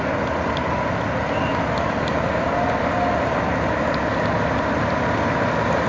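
Aerial ladder fire truck's diesel engine running as the truck rolls slowly past, growing gradually louder as it approaches.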